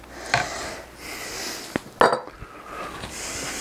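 A serving utensil clinking against the cooking pot and a bowl as chowder is dished up: a few sharp knocks, the loudest a little after two seconds in.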